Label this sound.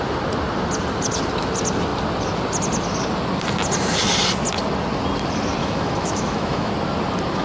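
bird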